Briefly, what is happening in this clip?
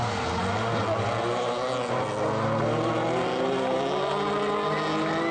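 Several dirt-track race car engines revving hard, their pitches rising and falling as the cars accelerate and lift through the corners.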